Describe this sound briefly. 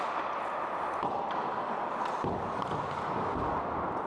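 Ice hockey play heard from on the ice: steady skating and rink noise.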